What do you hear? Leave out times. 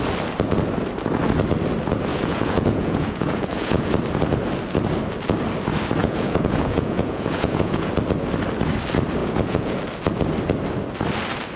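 Fireworks and firecrackers going off without pause: a dense, continuous barrage of bangs and crackling.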